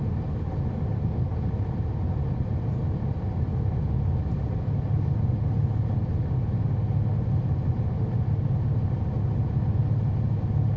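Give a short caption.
Inside a 2011 NABI 40-SFW transit bus, its Cummins ISL9 diesel engine running: a steady low drone that holds an even level and pitch.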